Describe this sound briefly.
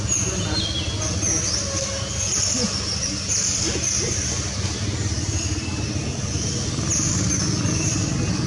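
Steady low rumble of motor traffic, with short high chirps scattered through.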